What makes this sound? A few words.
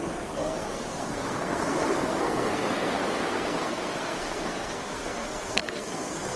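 ocean surf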